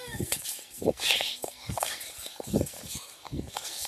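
A child's brief high voice at the start, then irregular dull thumps and handling knocks as children bounce on a garden trampoline.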